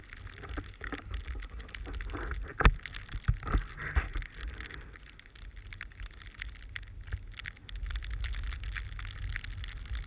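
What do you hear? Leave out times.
Wind buffeting the microphone of a pole-mounted action camera on an open chairlift, with scattered knocks from handling the camera.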